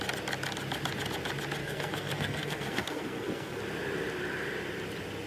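Steady mechanical running sound with a fast, even ticking and a low hum, from a machine running in the background.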